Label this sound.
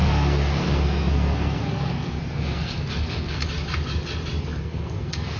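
keyboard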